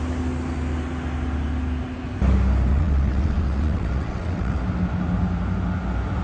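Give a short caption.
Articulated tram running on street track, its wheels rumbling on the rails with a low motor hum.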